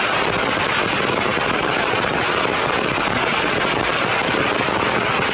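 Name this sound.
rain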